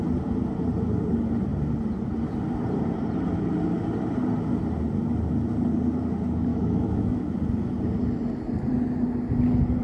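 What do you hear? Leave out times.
Supercharged Rotax 300 three-cylinder engine of an aluminium jet boat running steadily at speed on the water.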